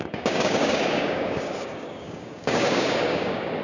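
Fireworks going off: rapid crackling bangs, with two big bursts about half a second and nearly three seconds in, each dying away slowly.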